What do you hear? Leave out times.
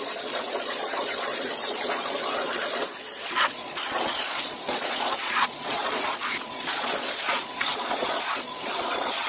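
CNC plasma torch recutting holes in quarter-inch mild steel on a 60 amp unshielded consumable.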